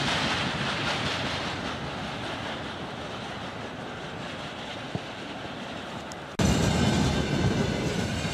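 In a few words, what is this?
freight train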